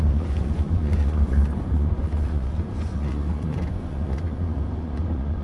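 Range Rover Evoque's engine and drivetrain heard from inside the cabin as a steady low drone, pulling up a wooded slope under throttle after the tyres have found traction.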